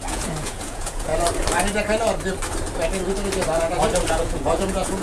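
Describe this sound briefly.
Domestic pigeons cooing, a continuous wavering chorus.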